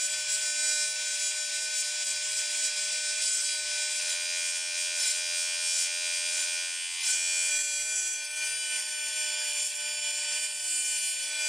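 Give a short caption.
Argon TIG welding arc on a cylinder head, welding the crack between the valve seats.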